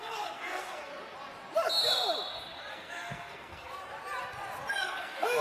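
Shouting voices from the sidelines of a wrestling bout, with one short, sharp blast of a referee's whistle about one and a half seconds in and a few dull thumps a little later.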